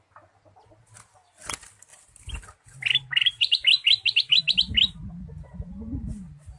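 Ruby-throated bulbul (kutilang emas) singing a fast trill of about a dozen short rising notes, about five or six a second, lasting about two seconds. A single sharp tick or flutter comes a second or so before it.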